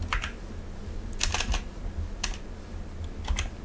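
Computer keyboard keys being typed: a handful of separate keystrokes, with a quick run of three about one and a half seconds in.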